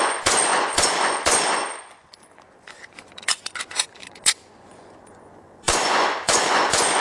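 SCCY CPX-2 9mm pistol fired fast through its long double-action-only trigger: a string of four shots about half a second apart, then light metallic clicks of the pistol being handled, then another string of five shots.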